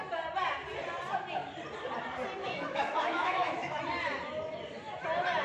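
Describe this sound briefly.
Many people talking at once: the overlapping chatter of a group, with no single voice standing out.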